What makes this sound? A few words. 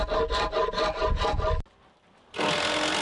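cordless drill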